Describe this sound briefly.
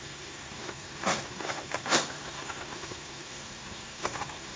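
A long-pole harvesting sickle hacks at an oil palm frond stalk, giving a few sharp cracks.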